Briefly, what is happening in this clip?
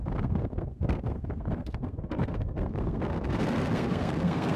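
Wind buffeting the camera's microphone: a dense, deep rushing noise that swells and eases in gusts.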